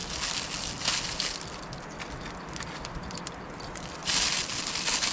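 Plastic bag crinkling in rustly bursts as it is handled, louder about half a second in and near the end, over the crackle of a wood fire burning under a wok.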